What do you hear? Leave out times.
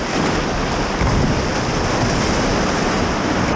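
Rushing river rapids heard from a canoe running them: steady churning whitewater with waves splashing against the hull and wind buffeting the microphone.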